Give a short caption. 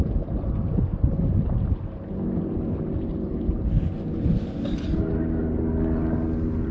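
A boat motor running with a low, steady hum that swells and eases a little, with a few sharp clicks or knocks.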